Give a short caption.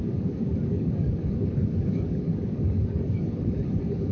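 Steady low rumble of an airliner's engines and rushing air, heard inside the passenger cabin during the climb after takeoff.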